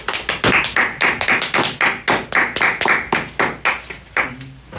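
Hands clapping in a quick, even rhythm, about five claps a second, stopping about four seconds in.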